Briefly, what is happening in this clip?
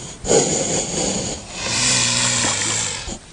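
A mute swan feeding in shallow water: irregular splashes and drips as it dips its head under and lifts it out.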